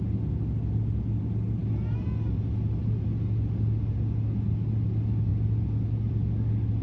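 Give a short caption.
Cabin noise inside a Boeing 777-300 taxiing: the engines' steady low hum over a constant rumble, even in level throughout.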